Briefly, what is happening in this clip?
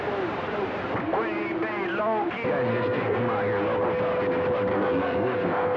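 CB radio receiving crowded skip conditions: a loud wash of static and band noise with weak, garbled voices of several stations talking over one another.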